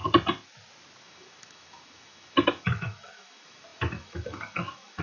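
Computer keyboard typing: several short bursts of quick key clicks with quiet gaps between them.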